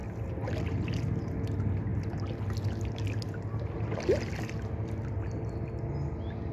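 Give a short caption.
Inflatable kayak moving slowly on calm water: small trickles and drips of water with light knocks and clicks, over a faint steady hum.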